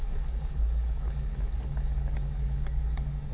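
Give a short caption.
Cab-interior sound of a 2007 Dodge Ram 2500's 5.9-litre Cummins inline-six turbo-diesel driving through the gears of its G56 six-speed manual: a deep rumble.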